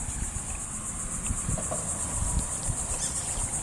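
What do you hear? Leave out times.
A steady high-pitched insect chorus with a fast, even pulsing, over irregular splashing of a dog swimming and running through shallow water.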